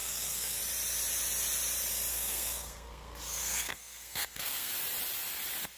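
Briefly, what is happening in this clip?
Plasma cutter torch cutting steel plate: a loud, steady hiss of the air-plasma arc, with several short breaks where the level drops.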